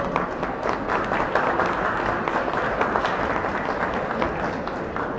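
Audience applauding, a dense patter of many hands clapping that swells about one and a half seconds in and tapers off near the end.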